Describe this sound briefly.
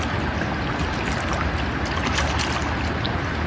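Shallow river flowing steadily over stones.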